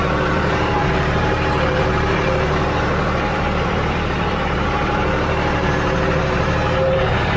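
John Deere 5065 tractor's diesel engine running steadily under way, heard from the open driver's seat.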